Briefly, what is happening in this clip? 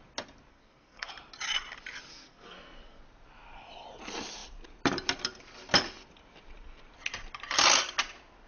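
Close-miked eating of braised chicken and aged-kimchi stew: irregular chewing and mouth smacks, with chopsticks and spoon clicking against the pot and bowls.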